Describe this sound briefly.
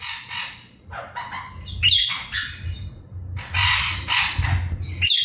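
A pet lovebird calling over and over.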